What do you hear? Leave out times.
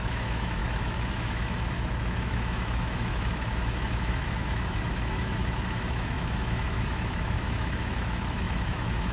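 Diesel engine of a heavy municipal sanitation truck idling with a steady low drone, left running while the truck is parked.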